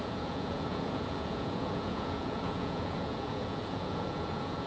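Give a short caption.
VL80 electric locomotive running with a freight train, heard from the cab: a steady rumble of the locomotive and its wheels on the rails.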